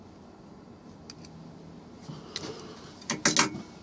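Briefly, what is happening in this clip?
A few sharp metal clicks and knocks.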